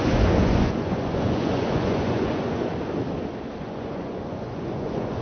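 Wind on the microphone over the wash of surf on a beach: a steady rushing noise that turns suddenly duller and quieter about half a second in.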